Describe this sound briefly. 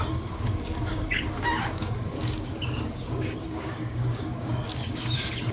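Pet budgerigars chirping and chattering softly in a short, scattered series of calls, with small clicks among them, over a steady low hum.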